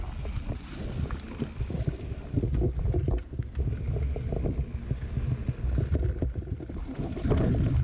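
Mountain bike rolling fast down a dirt trail: wind rushing over the microphone and tyre rumble, with frequent short clicks and knocks from the bike over rough ground.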